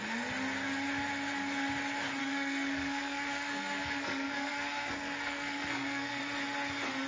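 Electric mixer grinder motor spinning up quickly, then running steadily as it grinds mint, coriander and green chillies into a paste. It cuts off abruptly near the end.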